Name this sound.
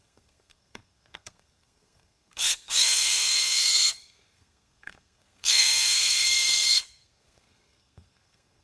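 power screwdriver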